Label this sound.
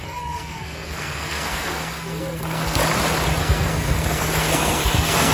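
waves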